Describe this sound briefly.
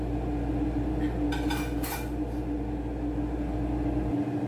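A steady mechanical hum with one constant pitched tone.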